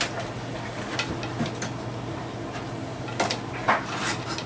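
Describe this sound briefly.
The metal chassis of a 1960s Magnavox console stereo being handled and lifted out of its wooden cabinet, its wires dragging: irregular knocks, clinks and rattles of metal against wood. A steady low hum runs underneath.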